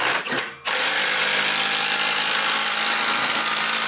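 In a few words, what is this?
cordless drill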